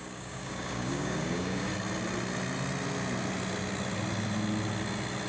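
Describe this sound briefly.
Carelift Zoom Boom 10056 telehandler's turbo diesel engine running steadily, its pitch rising and falling a few times as it revs while the boom is worked.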